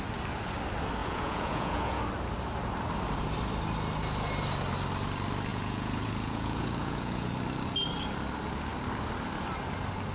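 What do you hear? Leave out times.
Busy street traffic ambience: a steady rumble of passing motor vehicles and engines, with indistinct voices.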